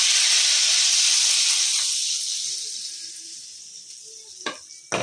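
Hot mustard-oil tadka with garlic and spices poured into a pan of spinach and brinjal curry, sizzling loudly and dying away over about four seconds. Near the end comes a short clatter as a glass lid goes onto the pan.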